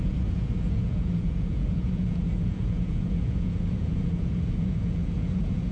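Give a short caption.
Steady cabin noise of an Airbus A320 rolling along the runway after landing: a low rumble with a steady hum.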